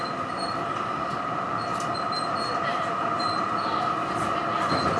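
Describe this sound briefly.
Melbourne tram in motion, heard from inside the car: running noise of the wheels and motors with a steady high whine that grows gradually louder.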